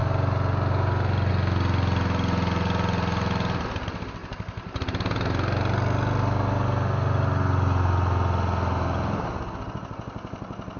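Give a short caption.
A 12 hp Briggs & Stratton engine on a homemade surface-drive mud motor, running steadily under way.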